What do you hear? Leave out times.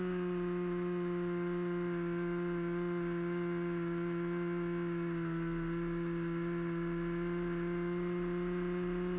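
Sig Kadet LT-40 RC trainer's glow engine running in flight, heard up close from on board.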